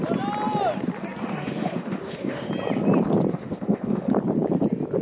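Football players shouting to each other on the pitch, with the patter of running footsteps on grass. There are loud calls near the start and again about halfway through.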